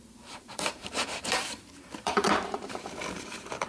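A folding pocket knife slicing the clear tape seal on a small cardboard box, then hands handling the box. Together they make an uneven run of scrapes, taps and rustles, the sharpest about halfway through.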